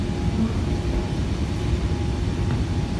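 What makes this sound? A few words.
belt conveyor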